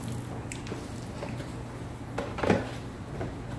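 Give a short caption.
Handling of plastic vacuum-cleaner parts and packaging.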